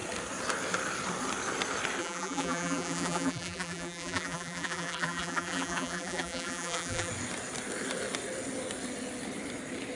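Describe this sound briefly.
KATO HO-gauge EF81 electric locomotive model running on sectional track.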